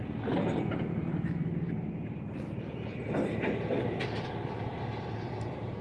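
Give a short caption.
A steady engine hum, like a vehicle idling.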